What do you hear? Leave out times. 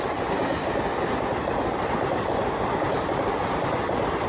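Indian Railways passenger trains passing at speed: the rushing rattle of coaches with wheels clicking over rail joints.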